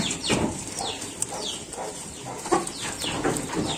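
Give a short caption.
Small birds chirping over and over in short falling chirps, mixed with Garut sheep rustling and chewing leaves at a wooden trough.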